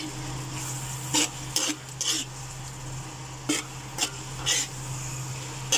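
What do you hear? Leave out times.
Metal spatula scraping and clinking against a wok as pork binagoongan (pork in shrimp paste) is stirred, with the oily sauce sizzling steadily underneath.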